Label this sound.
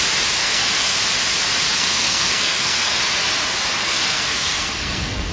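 steam safety valve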